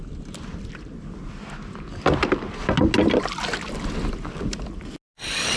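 Water lapping against a kayak hull, with a cluster of sharp knocks and clatter from a fishing rod and reel being handled about two to three and a half seconds in. Near the end, after a brief dropout, a fishing reel's drag starts a steady buzz as a fish (a mahimahi) takes the live flying-fish bait and pulls line.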